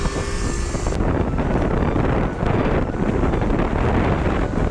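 Wind buffeting the microphone on a moving 125 cc scooter at about 55–80 km/h, over the scooter's engine and road noise. The sound changes abruptly about a second in.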